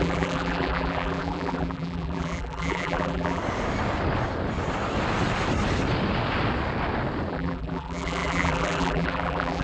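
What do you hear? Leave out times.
Electric KTM Freeride dirt bike ridden fast on a dirt track, heard from a camera on the rider: a loud, continuous rush of wind and tyre noise with no engine note. It rises and falls with speed, dipping briefly several times.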